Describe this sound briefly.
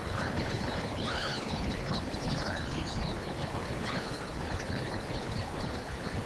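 Black-headed gulls and other birds calling: many short, distant calls scattered over a steady outdoor hiss, with occasional bursts of rapid, high ticking notes.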